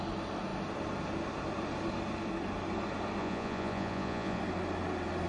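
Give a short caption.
Diesel engine of a light truck loaded with oil palm fruit bunches, labouring as it climbs a muddy slope.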